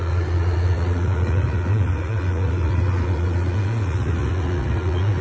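Loaded heavy truck's diesel engine running with a steady low drone as it drives across a dirt site, over a constant noisy rush.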